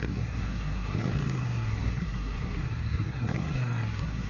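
Triumph Street Twin's 900cc parallel-twin engine with a 270-degree crank, running at idle while stationary. The throttle is blipped twice, about a second in and again about three and a half seconds in, and each rev dies back to idle.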